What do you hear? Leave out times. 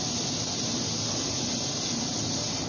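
Glass-bottle paint line running with a steady machine noise, broken by loud bursts of air hiss from the automatic spray guns.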